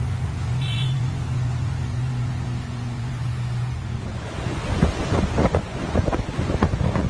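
A vehicle engine running with a steady low hum as cars drive through a flooded street; about four and a half seconds in it gives way to strong storm wind gusting and buffeting the microphone.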